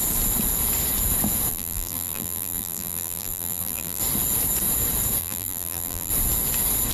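Night wildlife ambience: a steady, high-pitched chorus that does not let up, with scattered faint ticks.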